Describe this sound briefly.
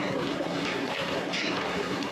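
Steady water noise around a small fishing boat.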